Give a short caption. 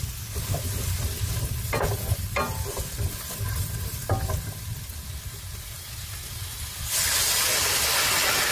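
Butter sizzling in a hot nonstick skillet.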